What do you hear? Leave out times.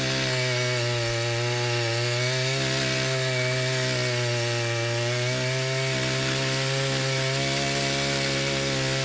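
Small petrol garden tiller running as it churns soil.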